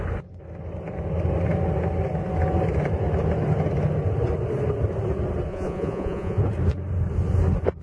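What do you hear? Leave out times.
Cabin sound of a VAZ-2120 minivan driving on a rutted dirt track: its engine is running and its mud tyres are rolling in a steady low drone.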